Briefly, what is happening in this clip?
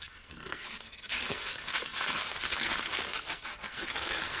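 Irregular rustling, crinkling and scraping with small clicks: hands handling parts and material at close range.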